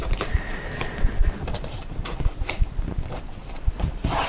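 Small cardstock pieces being picked up and set down on a paper-covered craft surface: scattered light taps and clicks, with a short rustle of paper sliding near the end.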